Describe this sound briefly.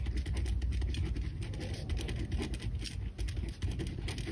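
Pen writing on lined notebook paper.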